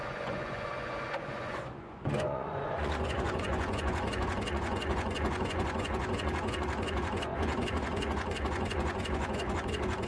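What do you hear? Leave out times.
Automatic radial component insertion machine running: a fast, even clatter of its insertion head cycling, over a steady mechanical hum.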